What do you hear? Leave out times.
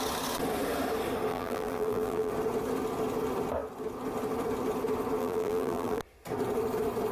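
Drill press motor running with a steady hum while a hole saw cuts through plywood, with a rasping cutting noise.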